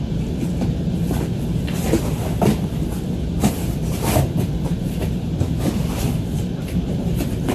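Husky puppy pushing and tearing at a cardboard box: scraping and rustling of cardboard with a few dull knocks, the loudest about two and a half seconds in, over a steady low hum.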